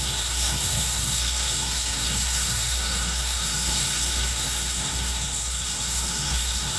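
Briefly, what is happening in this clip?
Steam locomotive standing with steam hissing steadily over a low rumble, with no exhaust beats; it is not working hard.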